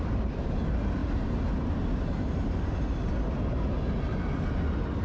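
Freight train cars rolling past: a steady, loud rumble of steel wheels on the rails.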